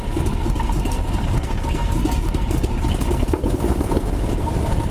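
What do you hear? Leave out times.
Piston engine of a Spirit of St. Louis replica aircraft running steadily, heard from inside the cockpit, with a steady high tone over it.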